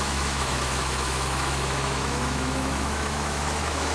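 Hyundai Robex crawler excavator's diesel engine running steadily with a low, even hum while it tips a bucket of soil into a dump truck bed.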